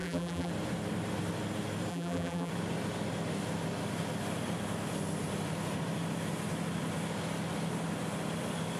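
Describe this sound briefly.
Komatsu D575A bulldozer's V12 diesel engine running under load as it pushes earth, a steady low drone.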